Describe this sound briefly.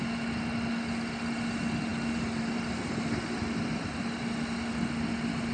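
Diesel engine of a Doosan DX160W wheeled excavator running at a steady speed.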